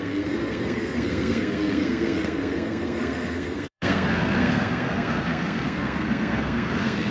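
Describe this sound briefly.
Supercross dirt bike engines revving up and down on the track.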